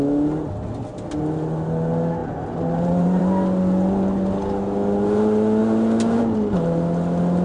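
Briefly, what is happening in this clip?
Renault Clio RS four-cylinder engine heard from inside the cabin on track: it pulls hard through the gears.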